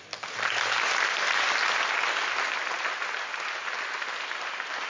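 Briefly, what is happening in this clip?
Theatre audience applauding.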